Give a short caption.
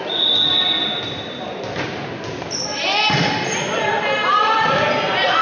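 Indoor volleyball play in a reverberant gymnasium: the ball struck and landing on the hardwood court, players and spectators shouting, with several short high-pitched tones.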